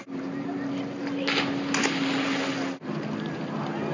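A boat's motor hums steadily under faint voices across the water, with two short bursts of noise about a second and a half and two seconds in. The hum breaks off abruptly twice and comes back at a different pitch.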